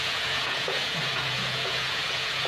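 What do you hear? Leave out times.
Diced potatoes and carrots sizzling in oil in a nonstick pan, with a steady frying hiss, while a wooden spatula stirs and scrapes through them, making occasional light clicks against the pan.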